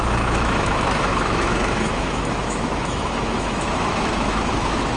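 Road traffic noise: a passing vehicle's rumble fades over the first couple of seconds, leaving a steady background traffic hum.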